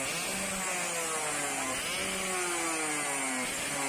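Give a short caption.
Yamaha RX-King two-stroke single-cylinder engine through a Boban aftermarket exhaust, blipped over and over: each blip rises quickly and falls back. After about half the time it settles to a steady idle.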